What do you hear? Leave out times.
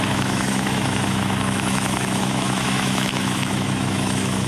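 Military helicopter hovering low: a steady, loud rotor and engine drone with a faint high whine above it.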